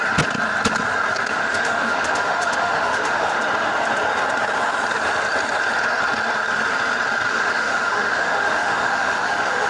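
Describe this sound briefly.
Ride-on garden-railway locomotive running along its track, heard from on board: a steady running noise with a constant high whine.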